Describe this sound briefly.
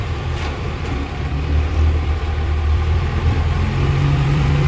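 Medium-duty tanker truck engine running, its pitch rising and falling as the truck pulls away and drives.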